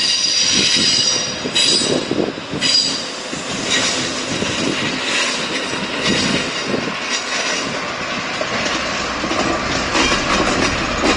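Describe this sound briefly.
ÖBB class 2068 diesel-hydraulic shunting locomotive moving across the station pointwork.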